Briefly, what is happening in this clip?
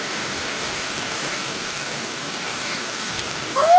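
Steady rush of a waterfall pouring into a rocky gorge.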